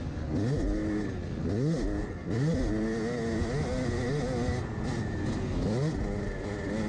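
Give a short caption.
Yamaha YZ250 two-stroke dirt bike engine heard from onboard under hard riding, revving up in several rising sweeps between stretches held at steady high revs.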